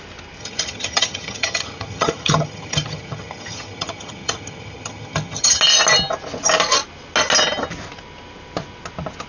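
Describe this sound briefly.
Small plastic and metal clicks and taps of a JVC GR-D725 miniDV camcorder being taken apart by hand: a small screwdriver on screws, case panels coming off and parts set down on a wooden table.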